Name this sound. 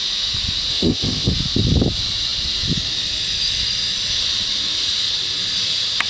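hiss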